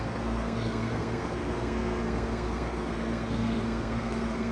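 Railway station platform ambience: a steady low hum and rumble with an unchanging droning tone running under it.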